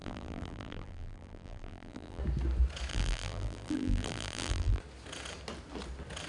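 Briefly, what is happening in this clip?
Footsteps and a wheeled suitcase rolling over a hard floor.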